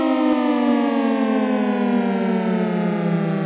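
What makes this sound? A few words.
siren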